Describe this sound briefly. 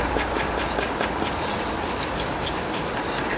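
Shop-built long-based wooden hand router plane paring thin shavings from the floor of a groove in a wooden board: a quick series of short, scratchy scrapes as the blade is worked back and forth.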